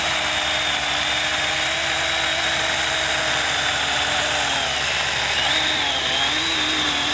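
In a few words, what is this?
chainsaw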